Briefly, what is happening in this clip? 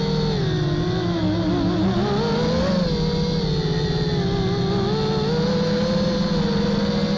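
250-size quadcopter's brushless motors and propellers whining steadily, heard up close from the onboard camera.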